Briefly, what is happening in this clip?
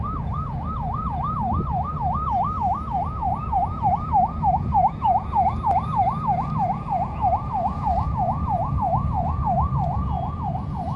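A siren warbling.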